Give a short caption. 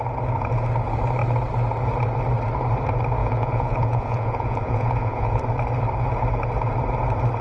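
Steady, muffled rush of wind and road noise on a handlebar-mounted GoPro as a bicycle rides along a wet road.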